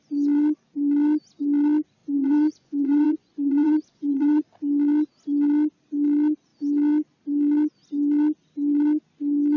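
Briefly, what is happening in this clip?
Quail lure call used for trapping.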